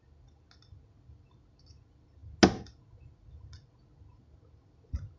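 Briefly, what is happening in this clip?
Plastic three-arm fidget spinner spinning in the fingers, with faint light clicking.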